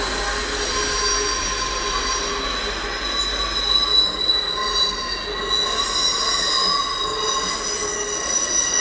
14 wird nicht mehr gebraucht